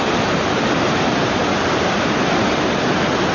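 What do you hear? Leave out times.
Loud, steady rush of fast-flowing white water, an even unbroken noise.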